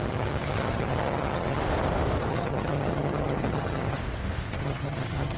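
Steady road noise heard from inside a moving car: a low rumble of tyres on a wet road with a rushing wind hiss, swelling slightly about one and a half seconds in.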